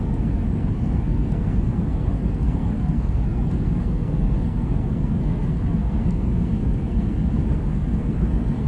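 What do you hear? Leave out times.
Steady low drone of a jet airliner's engines and rushing air, heard inside the passenger cabin in cruise flight, with a faint steady hum over it.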